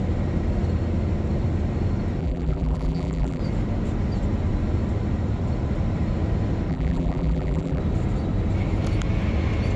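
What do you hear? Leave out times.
Steady engine and road noise heard from inside a moving vehicle's cab at highway speed, a constant low drone.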